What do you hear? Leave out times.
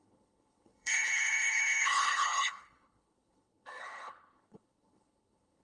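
APRS packet sent as AFSK modem tones (Bell 202, 1200 baud) by the APRSdroid app.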